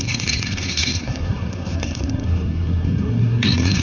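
Roasted coffee beans tipped from a metal spoon clatter and clink into the stainless-steel hopper of a manual coffee grinder, with a sharper clink of spoon or beans on the metal near the end, over a low steady hum.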